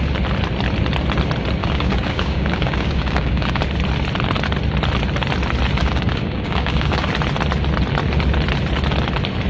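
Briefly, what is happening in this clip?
Wind buffeting the microphone: a steady low rumble with crackling gusts.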